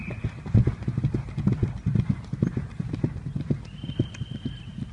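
A horse's hooves thudding on grass turf at a canter, in quick repeated groups of beats, loudest as it passes close in the first half. About four seconds in, a steady high tone sounds for about a second.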